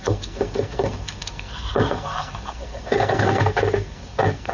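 Large fabric scissors cutting through fabric: a run of short, irregular snips as the blades close, with a busier stretch of cutting and rustling a little after three seconds.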